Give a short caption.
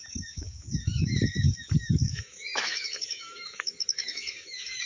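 Wild birds chirping and calling.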